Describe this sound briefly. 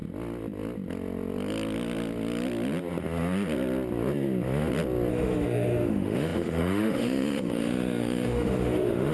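2008 Kawasaki KX250F's single-cylinder four-stroke engine under hard riding, revving up and falling back again and again, heard from a helmet-top camera.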